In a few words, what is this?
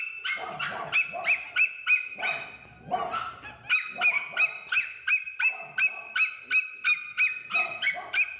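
dog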